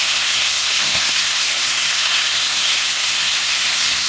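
Chicken pieces browning in hot oil in a frying pan: a steady sizzle while they are turned over with a fork.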